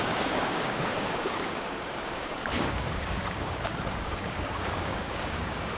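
Water washing and lapping as a steady surf hiss. About two seconds in, a deeper low rumble like wind on the microphone joins it, with a brief click.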